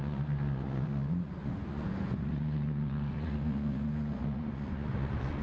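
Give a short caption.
Heavy road traffic passing close by: cars, pickups and diesel lorries, with a steady rush of tyres and engines.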